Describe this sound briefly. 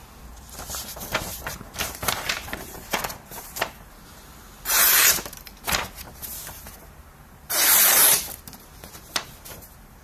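Tanto knife blade slicing through a sheet of paper.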